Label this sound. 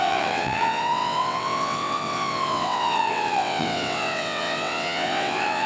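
siren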